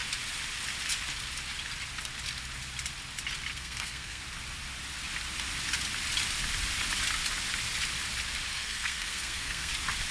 1/arundo tanz - arundo tanz